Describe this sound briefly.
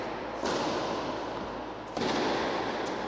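Tennis rally on an indoor hard court.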